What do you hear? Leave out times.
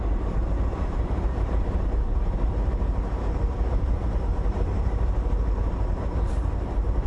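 Steady low drone inside a semi-truck's cab cruising at highway speed: the engine, tyres and wind blend into an even rumble, with faint steady hums above it.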